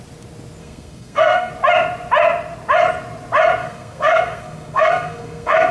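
Black Labrador retriever barking: a steady series of eight barks beginning about one and a half seconds in, spacing out a little as it goes.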